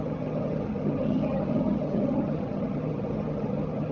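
A steady low mechanical hum runs throughout, with a faint murmur of voices about a second in.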